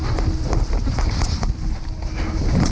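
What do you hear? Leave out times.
Wind and tumbling snow rushing over an action camera's microphone as a snowboarder is carried in an avalanche.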